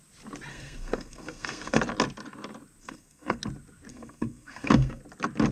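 Irregular knocks, taps and rattles against a plastic kayak hull as a freshly caught spotted bass is unhooked in the angler's lap, the loudest knock about four and a half seconds in.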